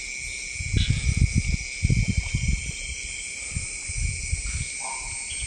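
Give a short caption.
Crickets and other night insects chirring steadily.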